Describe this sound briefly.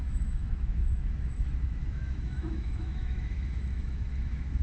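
Outdoor ambience made up mostly of a steady, uneven low rumble.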